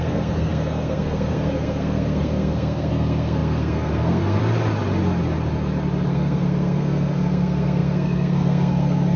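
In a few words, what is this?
truck engine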